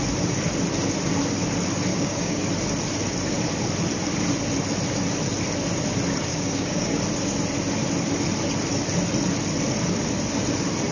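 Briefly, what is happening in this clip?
Aquarium filter running: a steady rush of moving water with a faint low hum beneath it.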